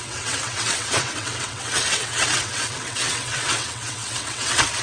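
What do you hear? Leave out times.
A plastic bag holding cod pieces and maize flour being shaken and crinkled to coat the fish: an irregular rustling made of many small crackles.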